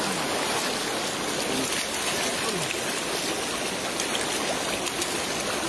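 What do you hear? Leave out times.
Fast, shallow water rushing steadily around a wader at the outflow of a dam: a loud, even rush of current.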